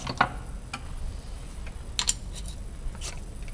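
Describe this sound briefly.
Loading a muzzle-loading black powder match pistol: the wooden short starter and ramrod knock and tap against the barrel as a ball is pushed down and seated. About a dozen separate sharp knocks and clicks come at irregular intervals.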